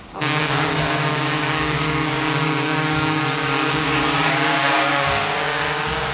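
A large four-rotor camera drone hovering close by: the steady buzzing hum of its propellers, which starts suddenly about half a second in, with a slight shift in pitch about five seconds in.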